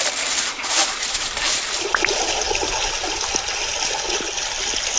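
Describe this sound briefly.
Aluminium foil rustling and crinkling as a sheet is pulled off the roll and pressed and folded around a dish, with a few sharp crackles.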